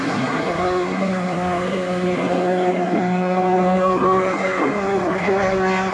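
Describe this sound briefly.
Jet ski engine revving up and down again and again as it carves turns and passes back and forth, its whine sweeping in pitch with each pass, over the rush of spray.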